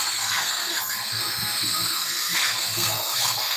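Hot air rework station blowing a steady hiss of hot air through its nozzle onto a laptop motherboard, reflowing a chip's solder. A faint low hum from the unit runs under the hiss.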